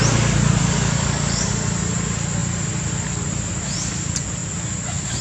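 Outdoor ambience of a steady high-pitched insect drone, with a short rising chirp repeating every second or so and a low rumble underneath.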